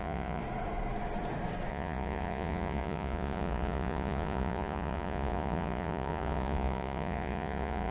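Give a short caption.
Steady road and engine noise heard inside the cabin of a car driving along an open road.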